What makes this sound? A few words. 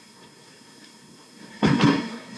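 car seat latch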